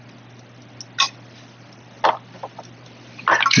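A few isolated sharp clicks, two of them about a second apart, followed by a couple of faint taps: small hard parts being handled and set down. A man starts speaking near the end.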